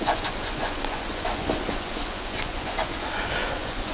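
Felt-tip marker writing on paper: a series of short, faint pen strokes over a steady low background hum.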